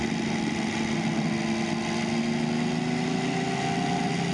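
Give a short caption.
Motorcycle engine running at cruising speed.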